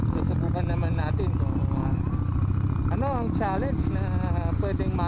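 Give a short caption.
Yamaha WR155R dirt bike's single-cylinder four-stroke engine running under way on a rough dirt trail, heard close up from the bike.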